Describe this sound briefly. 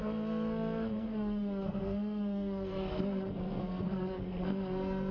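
A stock Honda B16A 1.6-litre DOHC VTEC four-cylinder in a Civic EG6, heard from inside the cabin at racing speed. The engine is held high in its rev range, its pitch dipping briefly and climbing again at each gear change, about half a dozen times.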